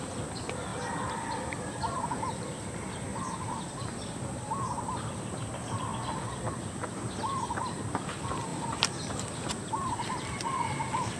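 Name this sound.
bird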